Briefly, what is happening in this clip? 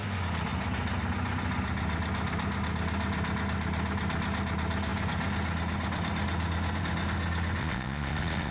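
A rebuilt Detroit Diesel 4-53, a two-stroke four-cylinder diesel, running in a 1977 Trackmobile 5TM rail car mover. It idles and is revved up and held several times.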